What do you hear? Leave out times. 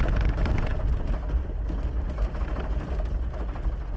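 Cab noise of a Jeep Wrangler YJ driving on a rough gravel road, heard from inside the windshield: a steady low rumble of engine and tyres with frequent small knocks and rattles from the bumpy ride.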